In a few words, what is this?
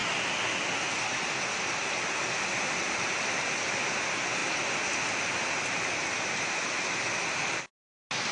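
rain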